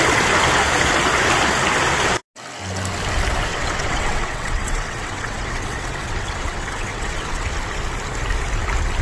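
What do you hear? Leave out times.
Small shallow stream trickling over stones and mud, a steady watery hiss.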